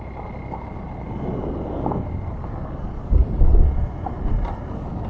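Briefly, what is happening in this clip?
Hero Xpulse 200 4V single-cylinder motorcycle riding over a dirt and gravel track, its engine and tyre noise steady under wind rumble on the microphone.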